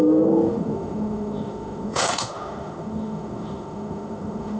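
A CO2 blowback air pistol, an Umarex Glock 17 Dual Ammo, fires one pellet about two seconds in: a sharp crack followed a quarter second later by a quieter snap. An engine hum fades out in the first second.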